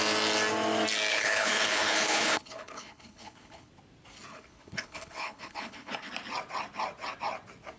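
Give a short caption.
Table saw running with a steady motor hum, its blade cutting through pine boards in two louder, rougher passes. The saw cuts off abruptly, giving way to faint, irregular scratching of a pencil tracing an outline on a wooden board.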